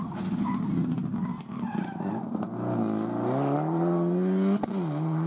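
A Subaru Impreza WRX STI rally car's turbocharged flat-four engine. The tyres scrabble through a dusty bend at first, then the engine accelerates hard with a steadily rising note. About four and a half seconds in, a sharp crack comes as it shifts up, and the engine note drops and holds.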